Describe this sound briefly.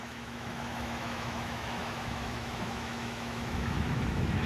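A steady low hum holding one constant tone.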